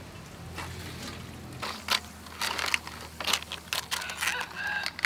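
Raw blue crab shells clicking and scraping against each other as hands move them about, a run of sharp, irregular clacks starting about two seconds in.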